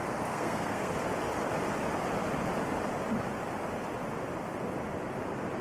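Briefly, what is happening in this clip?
Steady rush of floodwater: the River Calder in spate after bursting its banks, with brown water pouring across a flooded road.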